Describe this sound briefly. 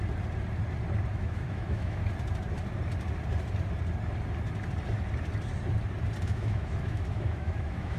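Steady low rumble of tyres and engine heard inside a car's cabin while it drives at speed along a concrete bridge deck.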